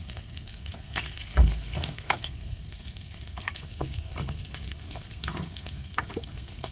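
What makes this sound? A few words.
fire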